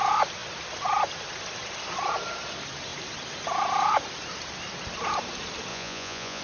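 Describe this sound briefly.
English White coturnix quail hen calling.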